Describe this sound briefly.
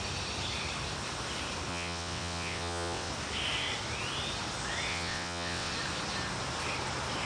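Background birdsong.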